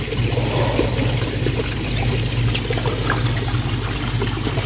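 Water pouring and trickling steadily into a koi pond, faint, over a low steady hum.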